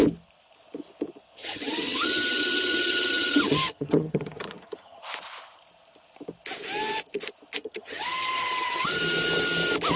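Cordless drill driving self-tapping screws into PVC pipe: two short blips, then two runs of about two seconds each. In each run the motor's whine rises in pitch, holds steady, then stops.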